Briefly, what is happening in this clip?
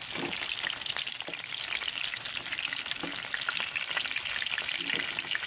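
Battered stuffed tofu deep-frying in hot oil in a wok: a steady crackling sizzle, with a wooden spatula stirring and turning the pieces.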